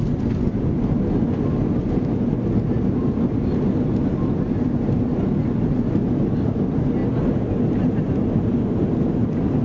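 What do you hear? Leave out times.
Cabin noise of an Airbus A340-300 moving on the ground after landing: a steady, dense low rumble of the engines and wheels.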